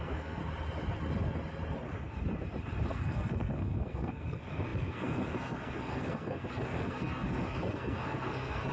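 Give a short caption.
Motorcycle engine running while riding, heavily mixed with wind noise on the microphone.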